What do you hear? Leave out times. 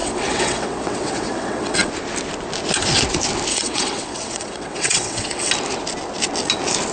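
Straps and buckles being fastened to fix a swag tent to its stretcher-bed frame: scattered small clicks and fabric rustles.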